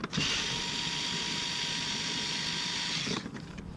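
Cordless screwdriver motor running steadily for about three seconds as it backs out a bumper screw with a Torx T30 bit, then stopping sharply. A click comes just before it starts.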